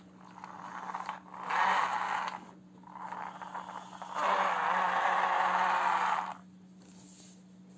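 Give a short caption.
Plastic toy excavator pushed by hand.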